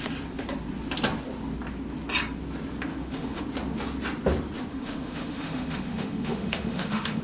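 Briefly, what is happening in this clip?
Kitchen knife chopping garlic on a plastic chopping board.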